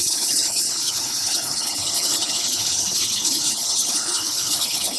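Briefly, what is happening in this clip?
Veneer saw machine running, its circular blade and motor giving a steady high-pitched hiss that doesn't change.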